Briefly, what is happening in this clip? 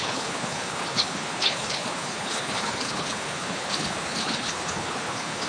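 Birds chirping now and then, short high chirps scattered irregularly over a quiet, steady background hiss.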